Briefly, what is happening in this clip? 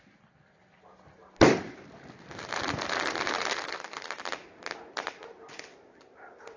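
Crackling willow canister shell ('dog bone') fired from a mortar tube.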